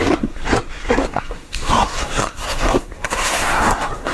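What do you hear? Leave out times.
Close-miked eating of shaved ice topped with passion fruit pulp: crisp crunching and chewing of icy mouthfuls, with a metal spoon scraping into the ice.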